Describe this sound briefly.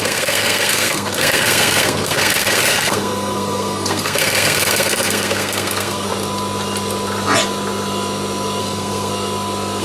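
Industrial single-needle sewing machine stitching along a fabric edge.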